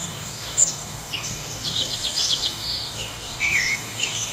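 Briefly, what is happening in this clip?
Small birds chirping and singing, many overlapping short calls and rapid trills, with a few brief held whistled notes.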